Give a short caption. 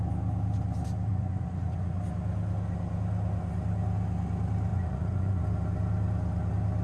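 1955 Ford F-250 pickup's engine idling steadily with an even pulse.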